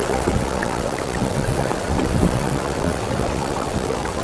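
Steady wind rumble on the microphone, with light water sounds around the kayak boat.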